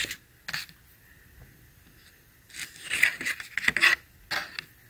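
Stiff game cards sliding and scraping against one another and the tabletop as a card is laid onto a fanned stack: two short scrapes at the start, then a longer run of scraping and rubbing in the second half.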